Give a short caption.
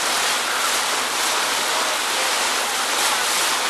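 Steady rushing noise of wind and water around a boat moving across a choppy lake, with no clear engine note.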